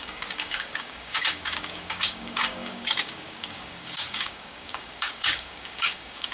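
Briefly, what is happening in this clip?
Scattered light clicks and rattles of plastic and metal as the stock AMD heatsink-and-fan's retention clip is unlatched and the cooler is worked loose from the motherboard.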